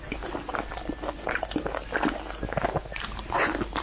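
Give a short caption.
Close-miked eating of a soft pastry: chewing and biting, with irregular crunches and wet mouth clicks.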